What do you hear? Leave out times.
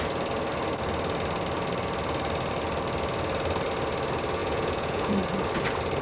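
Film projector running with a steady mechanical whirr and hum.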